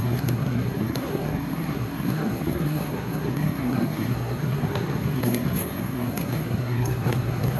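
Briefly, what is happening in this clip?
Steady low hum with a few faint, short clicks.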